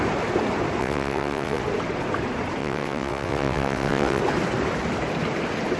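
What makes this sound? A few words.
ocean waves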